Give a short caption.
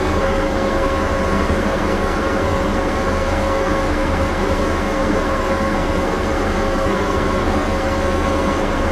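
EG4 solar inverters running with a steady hum and their cooling fans going, mixed with the steady running of an inverter-type window air conditioner. Two steady tones sit over even fan noise.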